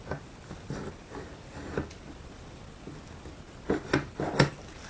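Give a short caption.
Scattered metallic clicks, knocks and scrapes from a Vz-52 rifle's action being handled as its bolt carrier, which is hard to get out, is worked in the receiver.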